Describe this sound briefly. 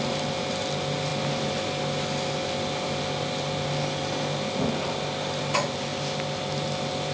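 Steady machine hum throughout, with a few faint short scrapes of a straight razor shaving stubble off the cheek and jaw.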